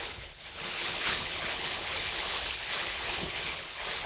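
Thin plastic bag rustling and crinkling as it is pulled over the hair as a cover for the deep conditioner.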